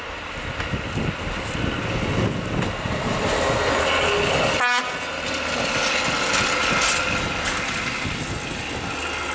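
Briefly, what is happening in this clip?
A ČD class 810 two-axle diesel railbus with its trailer car passing close by: the diesel engine runs and the wheels rumble on the rails.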